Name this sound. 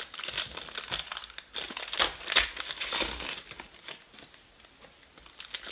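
foil wrapper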